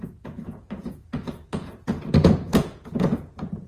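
Hard plastic propane-tank cover handled while its small twist-knob latches are turned: a run of irregular clicks, taps and knocks, with a few louder knocks in the middle.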